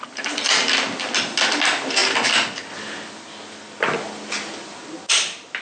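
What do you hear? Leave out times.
Irregular metallic clinks and knocks of a spanner working on a motorcycle's rear axle.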